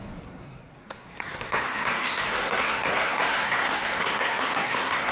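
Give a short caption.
The last low notes of an acoustic guitar die away.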